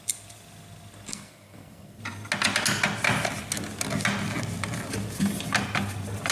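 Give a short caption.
Screwdriver turning out small screws from the laser scanner unit's mount in a laser printer's metal chassis: faint scattered clicks and scrapes.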